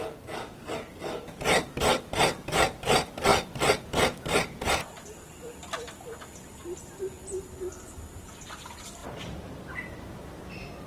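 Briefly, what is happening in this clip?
Coconut being scraped by hand on a seated coconut scraper, a stool with a serrated metal blade.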